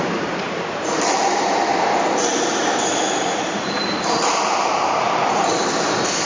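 Squash rally: the ball knocks off the rackets and the walls about every second or so, and sneakers squeak in short high chirps on the wooden court floor, over a steady hall din.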